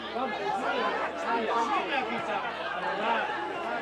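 Several voices talking and calling out at once around a football pitch, overlapping and indistinct.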